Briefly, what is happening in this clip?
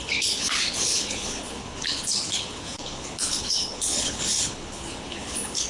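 Eating by hand: chewing and lip smacks with fingers scraping and tapping a stainless steel plate, heard as many short, irregular clicks.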